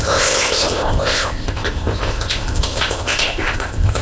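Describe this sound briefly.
Close-miked eating sounds: wet chewing and lip smacking of rice and curry, with fingers squishing rice and gravy in a steel plate. A dense run of short, wet clicks and smacks.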